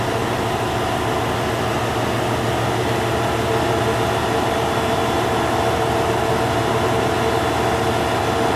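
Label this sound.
diesel locomotive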